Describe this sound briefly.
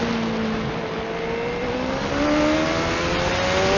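Superbike engine running hard on track, its pitch climbing under acceleration and dropping back several times over the stretch.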